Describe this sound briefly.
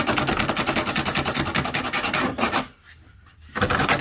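A razor-blade scraper rasps in quick back-and-forth strokes along the cut edge of a polyethylene kayak hull, shaving off the bead of plastic melted by the hot knife.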